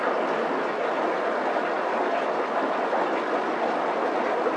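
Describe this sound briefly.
Aquarium sponge filter bubbling: a steady rushing hiss of air and water in the tank.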